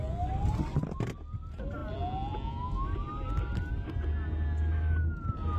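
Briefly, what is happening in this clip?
Police car siren on a slow wail, its pitch repeatedly rising and falling.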